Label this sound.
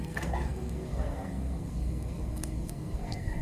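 rooster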